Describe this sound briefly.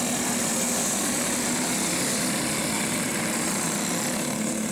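Several small racing-kart engines running at speed as a pack of karts goes through the turn. Their high whines rise and fall in pitch as karts pass close by and accelerate away, over a steady lower engine note.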